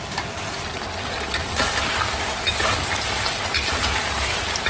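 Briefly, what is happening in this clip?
Food sizzling as it is stir-fried in a wok.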